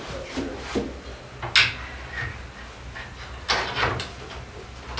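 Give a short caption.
Irregular wooden knocks, taps and clatter from the rails and canopy poles of a wooden folding field bed being handled and fitted into the frame during assembly.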